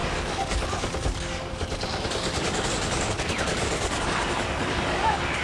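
Sustained rapid automatic rifle fire from several guns at once, a dense continuous fusillade, with a brief shout near the end.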